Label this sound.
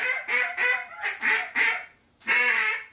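game call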